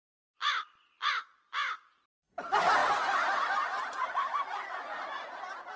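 Three short calls about half a second apart, then a burst of canned crowd laughter that runs for a few seconds and fades out.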